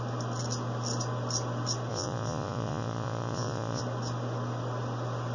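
Boker straight razor scraping stubble off the lathered chin in short strokes, about eight quick scrapes in the first two and a half seconds and three more a little later, over a steady low hum.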